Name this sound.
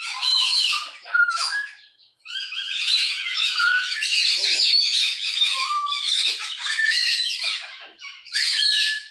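parrot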